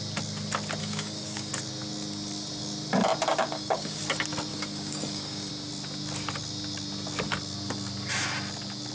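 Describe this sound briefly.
Scattered clicks and knocks of a hose clamp and hoses being worked loose and the 2002 Saturn SL2's plastic coolant reservoir being handled and lifted. Under them runs a steady high chorus of crickets.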